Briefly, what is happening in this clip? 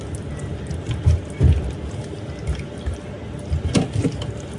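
Silicone spatula stirring a thick, creamy chicken pot pie filling in a slow cooker pot: wet squelching, with a few soft knocks.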